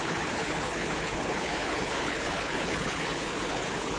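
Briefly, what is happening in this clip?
Steady rushing noise of wind and water with a faint low hum underneath.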